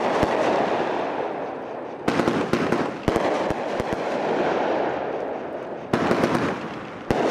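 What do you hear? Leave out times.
AFW Mighty Mantis 500-gram, 32-shot firework cake firing.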